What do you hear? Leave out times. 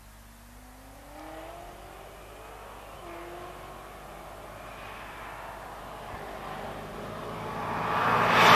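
Tuned BMW M5 F10's twin-turbo V8 with Akrapovic exhaust accelerating flat out through the gears, its note rising from far off.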